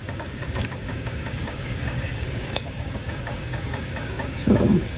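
A few sharp snips of kitchen scissors cutting through raw chicken leg meat, over a steady hissing hum that runs throughout and is the loudest thing heard.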